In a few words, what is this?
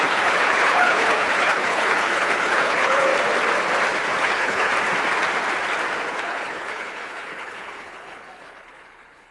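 audience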